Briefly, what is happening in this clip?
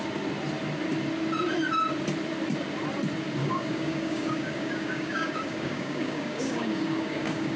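Inside a Class 323 electric multiple unit on the move: a steady electric traction whine over running noise.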